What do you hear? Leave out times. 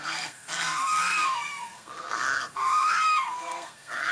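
Swans calling over and over in clusters of repeated calls, with brief pauses between clusters.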